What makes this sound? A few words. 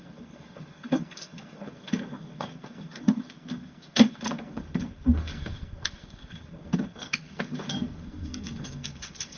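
plastic bag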